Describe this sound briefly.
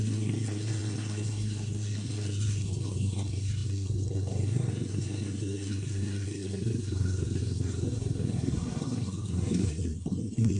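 Motorcycle engine running while riding through city traffic, its pitch shifting up and down with the throttle.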